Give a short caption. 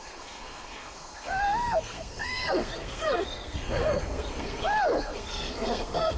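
Giant panda chirping: short arched calls that rise and fall in pitch, one after another.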